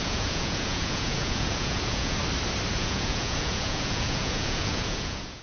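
Steady, even hiss like static, fading out about five and a half seconds in.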